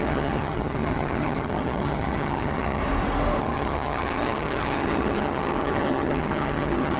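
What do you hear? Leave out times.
Intermodal freight train of container and trailer cars rolling past at speed: a steady rumble with the rhythmic clickety-clack of wheels over rail joints.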